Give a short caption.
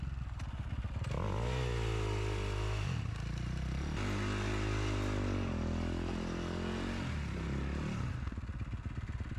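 Dirt bike engine revving hard, its pitch climbing and falling several times as the rider throttles on and off, with the rear tyre spinning and scrabbling on dusty concrete.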